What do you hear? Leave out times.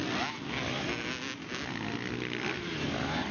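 Motocross dirt bike engines revving and running, several at once, their pitch rising and falling again and again as the throttles are opened and closed.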